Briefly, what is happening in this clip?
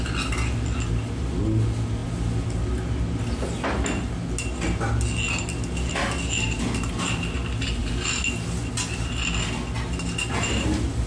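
A metal spoon and chopsticks clinking and scraping against small ceramic bowls and dishes at a meal table, many light clinks, some ringing briefly, over a steady low room hum.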